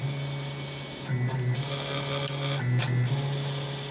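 Stepper motors of a HyperCube 3D printer converted to a pen plotter, moving the pen back and forth as it hatches a filled area: a steady motor hum whose pitch changes with each new move, with one sharp click about two seconds in.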